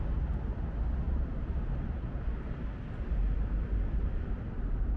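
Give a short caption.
City street traffic: a steady rumble of passing vehicles.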